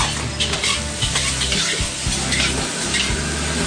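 Lettuce sizzling in a hot wok as it is stir-fried, with a metal wok spatula scraping and knocking against the wok several times.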